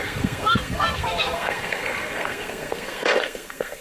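A starter's pistol fires once, a little over three seconds in, starting a track race: a single sharp crack with a short echo, after voices talking.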